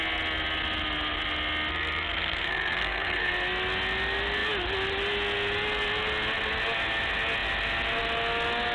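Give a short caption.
600 cc racing motorcycle engine at race pace.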